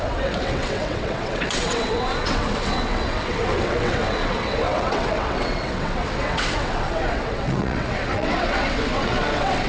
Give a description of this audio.
“Outdoor market on Friday in the square at the time of covid19” Soundwalk, Chapter CXXIII of Ascolto il tuo cuore, città. I listen to your heart, city. Friday, August 7th, 2020. Walking in the outdoor market at Piazza Madama Cristina, district of San Salvario, Turin four months and twenty-seven days after the first soundwalk (March 10th) during the night of closure by the law of all the public places due to the epidemic of COVID19. Start at 8:49 a.m., end at h. 9:04 a.m. duration of recording 15:15”, The entire path is associated with a synchronized GPS track recorded in the (kml, gpx, kmz) files downloadable here: